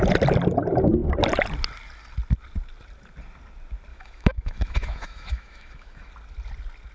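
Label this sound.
water splashing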